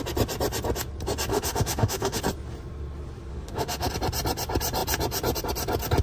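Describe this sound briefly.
A coin scraping the coating off a lottery scratch-off ticket in quick, rapid strokes, stopping briefly now and then between patches.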